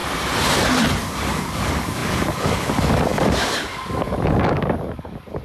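Amtrak Acela high-speed trainset passing through the station at speed: a rushing of wheels on rail and air that builds quickly, stays loud for several seconds, then falls away near the end as the last car clears.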